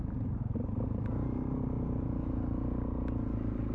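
Suzuki DR-Z400 supermoto's single-cylinder four-stroke engine running at a low, steady speed, with low wind and road rumble on the helmet microphone. There is a brief lull in the first second.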